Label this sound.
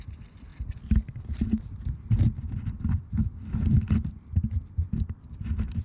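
footsteps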